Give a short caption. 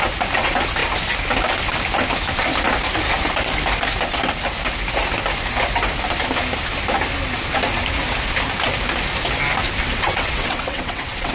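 Irregular small metallic clicks and rattles of a motorcycle front disc brake caliper being handled, as its retaining nut is undone and the worn brake pads are worked out. A bird calls in the background.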